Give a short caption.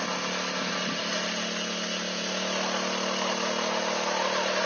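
Small petrol engine of a single-wheel power weeder running steadily under load as it tills the soil between crop rows.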